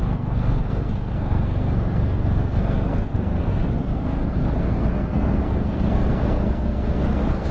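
Motorcycle engine running steadily at cruising speed, with wind and road noise over it.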